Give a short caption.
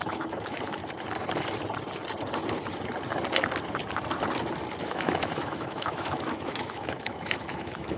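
Bicycle in motion with a dog sidecar attached: steady rolling noise with a continual rattle of small clicks and knocks.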